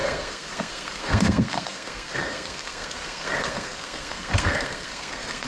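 Steady hiss of rain falling, with a few short louder sounds breaking through; the loudest comes about a second in.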